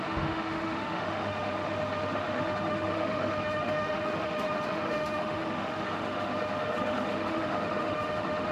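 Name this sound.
metal lathe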